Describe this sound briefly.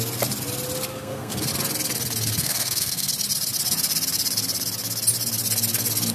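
Sandpaper rubbed rapidly back and forth over the tip of a keris carved from popsicle-stick wood.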